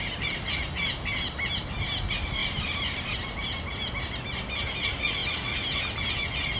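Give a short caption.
A continuous chorus of rapid, high squeaky calls from many birds, over a low steady rumble.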